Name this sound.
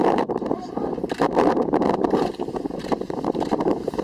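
voices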